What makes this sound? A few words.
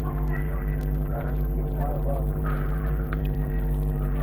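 voices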